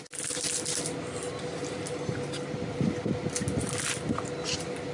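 Chocolate bar packaging being opened: a cardboard sleeve slid off and a foil wrapper crinkling in short, irregular rustles and crackles.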